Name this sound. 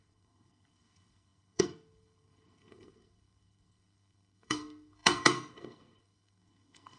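mixing bowl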